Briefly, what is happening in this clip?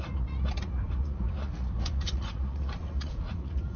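Plastic fork scraping and clicking in a foam takeout container as food is picked up, with soft chewing, over a steady low hum inside a car cabin.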